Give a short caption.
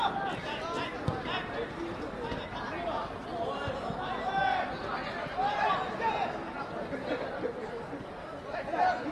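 Players and coaches shouting short calls across a football pitch during play, over a steady background murmur.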